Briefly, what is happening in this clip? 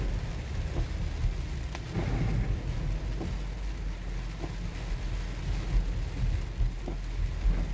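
Heavy rain pelting a moving minivan, heard from inside the cabin: a steady wash of rain with scattered drop hits on the windshield, over a constant low rumble from the road and wet tyres.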